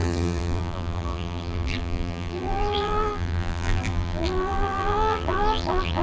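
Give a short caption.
Bird calls.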